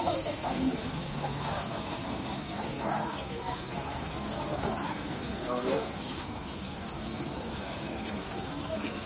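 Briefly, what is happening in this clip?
A steady, high-pitched chorus of summer insects droning without a break.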